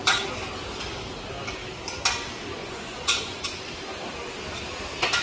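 Scattered sharp metallic clanks and clinks of cookware and dishes, about five over a few seconds, each with a brief ring, over a steady background hum.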